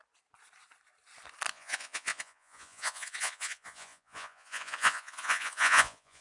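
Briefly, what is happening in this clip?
Thin plastic bag crinkling and a nylon wallet rustling as it is handled.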